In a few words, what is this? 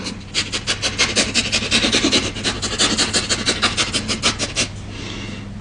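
sniffing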